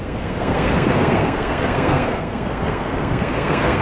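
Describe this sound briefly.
Ocean surf: small waves breaking and washing up onto the shore.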